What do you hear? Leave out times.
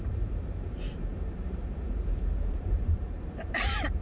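Steady low rumble of a car's road and engine noise inside the cabin while driving.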